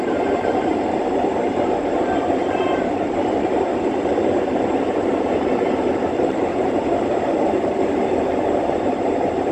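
Electric commuter train running through a tunnel, heard from inside the train: a steady rumble of wheels on rail that echoes off the tunnel walls. There is a faint, brief high squeal about two to three seconds in.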